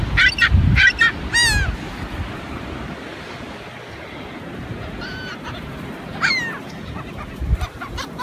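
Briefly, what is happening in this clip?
A flock of gulls calling while being fed by hand.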